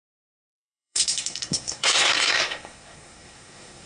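A handful of plastic polyhedral dice clattering on a wooden table: a quick run of sharp clicks, then a dense rattle for about half a second as they tumble and settle.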